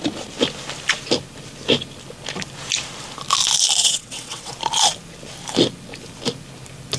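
Crispy, freshly fried Chicken McNuggets being bitten and chewed right at a handheld microphone: sharp crunches of the breading scattered throughout, with one longer, louder crunching bite about three seconds in.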